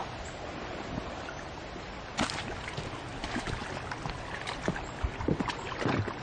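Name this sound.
footsteps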